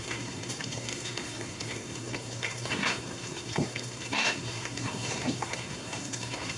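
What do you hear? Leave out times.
Chicken fingers deep-frying in a pot of oil, a steady sizzle with a few sharp clicks.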